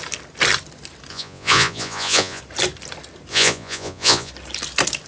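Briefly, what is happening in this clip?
Slime being kneaded and squeezed by hand, a dense run of sticky clicks and crackling pops.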